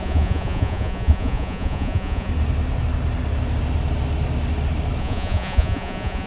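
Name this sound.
truck engine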